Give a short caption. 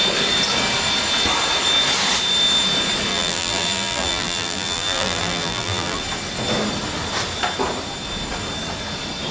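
A mixed train of wooden carriages and wagons rolling past behind NZR Ab-class steam locomotive 608, with a steady high-pitched squeal and the hiss of steam as the locomotive works.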